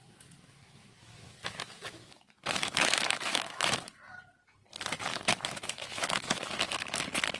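Clear plastic zip-lock bag crinkling in two long bouts, starting about two and a half seconds in with a short break in the middle, as hands handle it and pull a ferro rod out of it.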